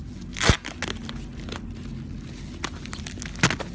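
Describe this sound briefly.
Bubble-wrap packaging crinkling and crackling as hands pull it off a boxed gimbal. The crackles are irregular.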